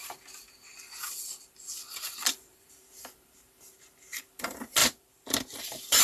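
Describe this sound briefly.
Card stock being handled on a paper trimmer: a few sharp clicks.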